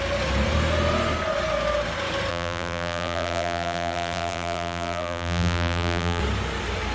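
Hyster S50FT propane forklift running as it drives and manoeuvres, a low engine rumble under a whine that rises and falls with its speed. The rumble grows louder about five seconds in as the whine drops away and then climbs again.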